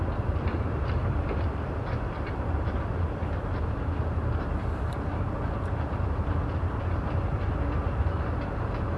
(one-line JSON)
{"title": "Hi-Crush Proppant Frac Sand mine, Wyeville, WI, USA - Hi-Crush Frac Sand extraction and loading", "date": "2013-05-05 16:30:00", "description": "Wisconsin has the most suitable sand in the country for the oil frac boom. Billions of pounds of this sand is being sent to wells in PA. Displacing land from one part of the country for profit in another part.", "latitude": "44.04", "longitude": "-90.41", "altitude": "279", "timezone": "America/Chicago"}